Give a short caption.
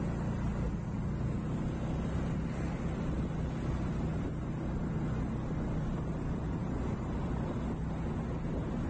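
Motorcycle riding at road speed: a steady engine hum mixed with wind rushing over the microphone.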